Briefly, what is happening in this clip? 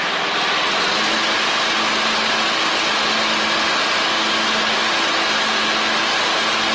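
Craftsman LT1500 lawn tractor's newly installed replacement engine running steadily as the mower is driven on a test run.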